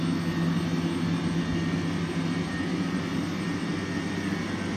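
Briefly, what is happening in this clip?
Electric-hauled train of Intercity passenger coaches pulling out and rolling past: a steady rumble of wheels on rail, fading gradually as the last coach moves away.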